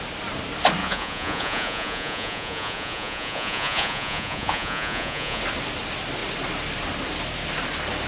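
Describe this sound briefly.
Steady rushing noise of wind and water, with a few sharp knocks.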